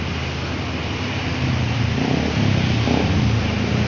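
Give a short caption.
A large diesel cargo truck passing close by on a highway.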